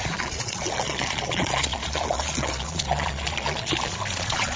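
Hooked trout thrashing at the water's surface while being played in, with irregular splashes and trickling water.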